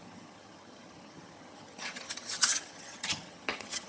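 Trading cards sliding and flicking against one another in the hands as a pack is looked through. It is near quiet at first, then comes a cluster of short scrapes and taps in the second half.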